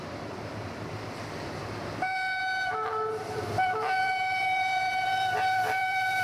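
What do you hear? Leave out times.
Diesel locomotive approaching with a rumble that grows steadily louder.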